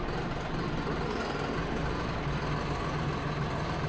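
John Deere 5075E tractor's diesel engine running steadily at a low, even pace.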